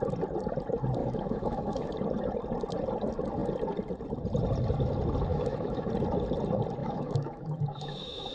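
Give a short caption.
Scuba diver breathing through a regulator underwater: short hissing inhalations alternating with longer rushes of exhaled bubbles.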